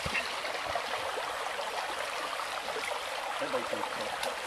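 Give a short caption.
Shallow forest stream running over stones, a steady rush of water, with a few short sharp clicks.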